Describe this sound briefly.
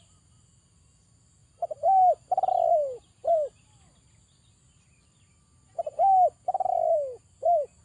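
Spotted dove cooing.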